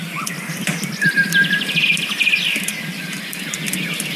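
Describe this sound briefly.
Wood fire crackling, with scattered sharp pops.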